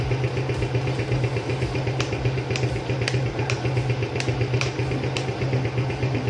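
Suzuki Smash motorcycle's single-cylinder four-stroke engine idling steadily in neutral. Several sharp clicks sound over it, most of them in the middle of the stretch.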